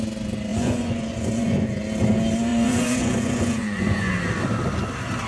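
Kawasaki KX125 dirt bike's 125cc two-stroke single-cylinder engine running at steady revs, then the revs falling away about three and a half seconds in as the bike slows.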